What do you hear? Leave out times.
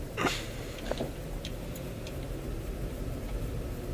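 Inside the cabin, the low road rumble of a car rolling slowly over freshly slurry-sealed asphalt.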